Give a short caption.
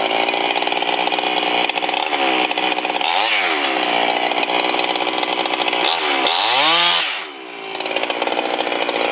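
Gas chainsaw bucking poplar logs, revving up and down between cuts and running at high revs under load through the wood.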